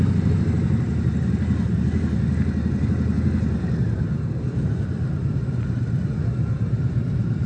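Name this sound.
motorcycle engine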